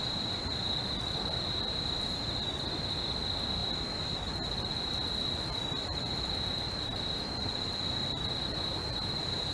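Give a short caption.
Crickets chirping in a continuous high-pitched chorus, with a few faint clicks.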